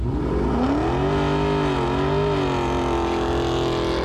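Dodge Charger's engine revved hard and held at high revs during a burnout, its rear tyres spinning. The engine note climbs in the first second, then holds high with small wavers.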